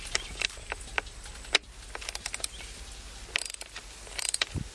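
Clicks and scrapes of hands working a plastic pipe fitting on black poly irrigation pipe: scattered sharp clicks, then a few short rough scrapes in the second half.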